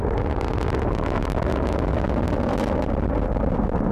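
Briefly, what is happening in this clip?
Lijian-1 solid-fuel rocket's motor at liftoff and climb-out.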